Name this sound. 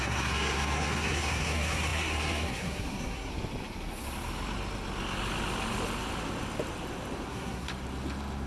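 excavator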